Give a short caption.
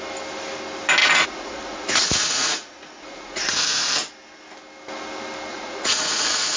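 Electric welding arc from a VEVOR MIG-200D3 multi-process welder on 6 mm steel plate.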